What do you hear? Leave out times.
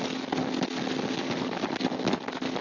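Engine of a small motorboat running steadily at cruising speed, a constant hum under wind on the microphone and water rushing past the hull.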